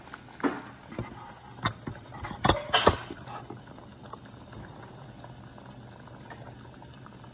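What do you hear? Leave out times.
Thick curry sauce simmering and bubbling in a stainless steel pot over a gas flame, over a steady low hum.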